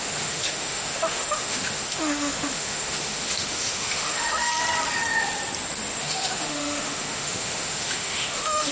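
Chickens clucking now and then, a handful of short calls, over faint small clicks.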